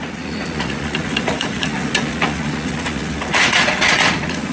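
Pancake batter sizzling steadily in hot oil in a small non-stick frying pan, with a couple of knocks about three and a half seconds in as a plastic spatula meets the pan.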